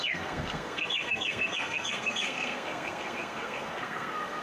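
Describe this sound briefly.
A songbird singing: two quick falling whistles.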